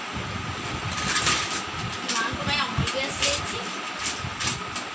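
Plastic-wrapped food packets crinkling in short crackles now and then as they are handled, over a steady background hum with faint voices.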